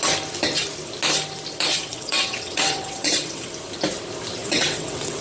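Ginger and garlic sizzling in canola oil while a cooking utensil stirs them, knocking against the pan about ten times at uneven intervals, a few of the knocks ringing briefly.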